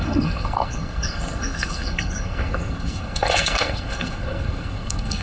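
Small birds chirping in a run of short falling calls over a steady low background rush. About three seconds in comes a brief, sharp crackle, the loudest sound.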